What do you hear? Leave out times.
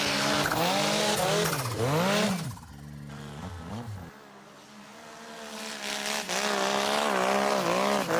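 Snowmobile engines revving hard in two bursts, pitch swinging up and down as the riders work the throttle.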